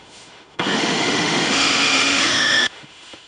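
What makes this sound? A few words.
food processor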